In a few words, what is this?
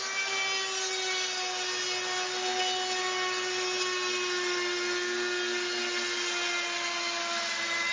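spiral saw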